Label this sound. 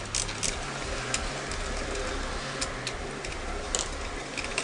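hand tools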